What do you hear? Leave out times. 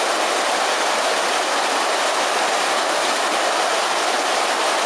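Kiyotaki River water rushing steadily, a dense, even sound of flowing water.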